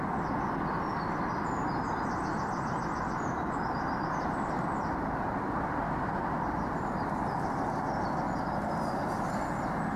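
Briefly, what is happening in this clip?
A steady low drone that does not change, which the uploader documents as a disorientating low-frequency noise, with small birds chirping faintly over it throughout.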